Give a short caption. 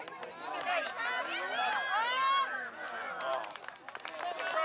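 Several voices at a soccer game shouting and calling over one another.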